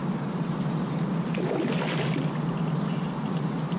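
Water splashing as a hooked chub thrashes at the surface close to the bank, loudest about one and a half to two and a half seconds in.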